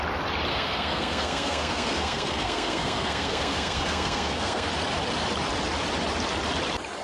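Shallow, stony river running over gravel: a steady rush of flowing water that drops a little in level near the end.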